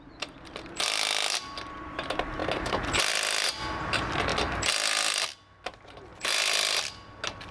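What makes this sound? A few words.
impact wrench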